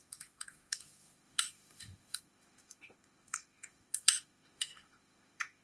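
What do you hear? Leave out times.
Kitten lapping milk from a steel spoon.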